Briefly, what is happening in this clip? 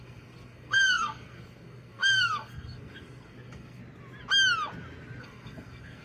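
A gull calling over and over.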